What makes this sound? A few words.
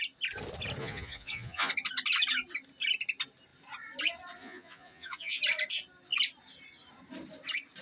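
budgerigar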